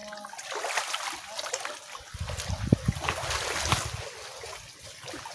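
Shallow seawater lapping and trickling among shore rocks, with a few knocks and scuffs as someone clambers over the rock. A low rumble comes in a couple of seconds in.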